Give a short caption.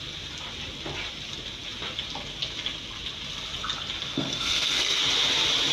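Chicken and vegetables sizzling in a pot while a metal spoon stirs and knocks against it.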